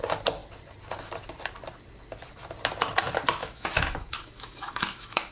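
Irregular plastic clicks, taps and rattles as the dust box of a Tsukamoto AIM-RC03 robot vacuum is opened and its lid and filter are pulled apart by hand.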